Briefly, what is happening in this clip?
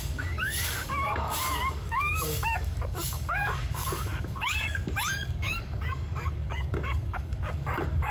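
Newborn puppies nursing at their mother, letting out many short high squeaks and whimpers, one after another.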